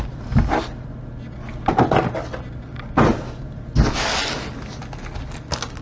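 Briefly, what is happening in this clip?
A cardboard trading-card box being opened and its foil card packs crinkled and torn open by hand, with scattered clicks and taps of packs and cards handled on a table.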